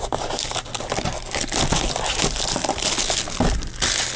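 Crinkling and tearing of plastic wrap and cardboard packaging as sealed trading-card boxes are handled and opened: a continuous crackly rustle with many sharp clicks.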